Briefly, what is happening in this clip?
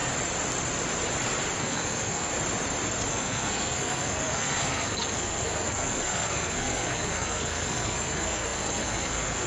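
Insect chorus: a steady, high-pitched drone that holds unbroken throughout, over a soft even hiss, with a faint tick or two.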